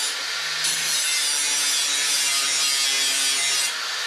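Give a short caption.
Corded handheld power tool cutting sheet metal.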